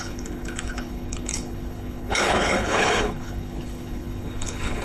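Stainless-steel ice cream scoop scraping through hard-frozen banana ice cream, a rasping scrape of about a second just over two seconds in, with a few light metal clicks of the scoop before it. A steady low hum runs underneath.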